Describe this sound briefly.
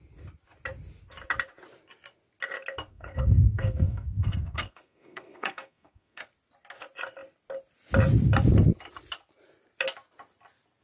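Irregular metallic clicking and scraping of a hand tool against a Peugeot XD diesel engine block as the oil pump thrust plug is worked into place.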